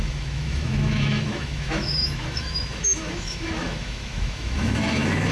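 Rock-crawler buggy's engine revving in short bursts under load as it climbs a near-vertical rock face, rising again near the end, with one sharp click a little after two and a half seconds in.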